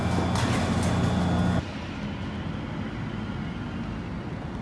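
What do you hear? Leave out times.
Station concourse ambience: a steady low hum with scattered clicks.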